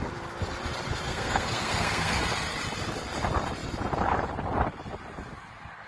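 Small quad bike (ATV) engine accelerating along a dirt track, growing louder toward the middle and dropping away about four and a half seconds in, with wind buffeting the microphone.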